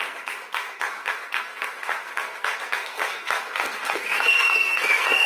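Theatre audience applauding, clapping together in a steady rhythm of about five claps a second, swelling louder about three and a half seconds in as the performers take their bow. Near the end a long high whistle rises over the applause.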